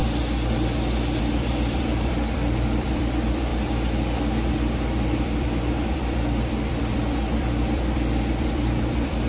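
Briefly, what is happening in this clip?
Steady low mechanical hum with a faint even hiss, unchanging throughout.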